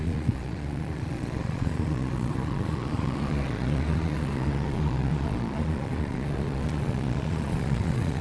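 Road traffic on a street, with a steady low engine drone from passing vehicles.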